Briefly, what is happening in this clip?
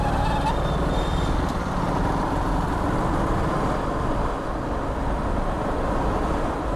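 Road noise from a motorbike riding through city traffic: the engine and passing vehicles under heavy wind buffeting on the microphone.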